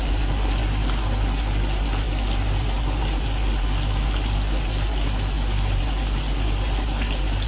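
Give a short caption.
Battered chicken pieces deep-frying in a pan of hot oil: a steady, even sizzle.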